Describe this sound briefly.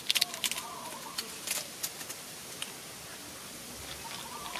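Sharp clicks and taps of the small plastic and metal parts of a homemade RC truck rear axle being handled.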